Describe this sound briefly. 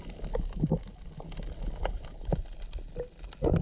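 Muffled water noise picked up underwater: uneven low rumbling and gurgling with frequent short knocks and splashes as a snorkeller swims over a reef.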